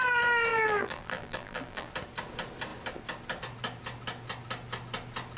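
A cat meows once, a long call falling in pitch and ending about half a second in. After it the toaster oven's wind-up dial timer ticks steadily and faintly, several ticks a second, as it counts down.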